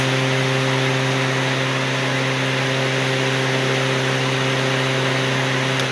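Ferrex 40 V cordless electric lawnmower's motor and blade spinning up quickly, then running at a steady hum with a rush of air from the cutting deck. Near the end the motor starts winding down.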